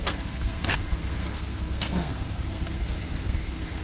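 Wind buffeting the microphone in a steady low rumble, under the faint steady whine of a DJI Mini 2 drone's propellers as it hovers. A few sharp clicks come about a second apart.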